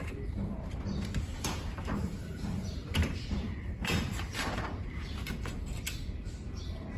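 Scattered clicks and knocks of hard plastic and metal as a screwdriver works on and hands shift a Xerox WorkCentre copier's transfer belt unit, with two sharper knocks about three and four seconds in.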